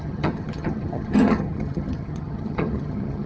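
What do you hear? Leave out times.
Several irregular knocks on the metal dock as the jet boat is held against it.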